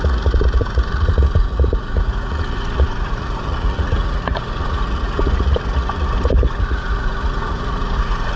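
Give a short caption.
Engine of a 4-inch gold dredge running steadily, with creek water rushing and splashing close to the camera.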